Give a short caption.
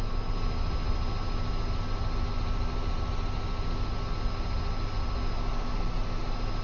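Cabin noise of a Robinson R66 helicopter in cruise flight: a steady low rumble from the rotor and its Rolls-Royce RR300 turbine, with a few steady whining tones over it.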